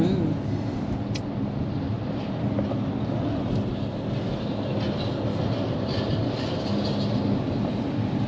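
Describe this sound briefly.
Steady road and engine noise heard from inside a moving Kia SUV's cabin, a continuous low rumble with no sudden events.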